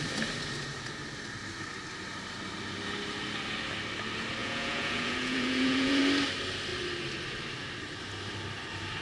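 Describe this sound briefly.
A car's engine under hard acceleration, its note rising again and again as it pulls up through the gears, over steady wind and tyre noise.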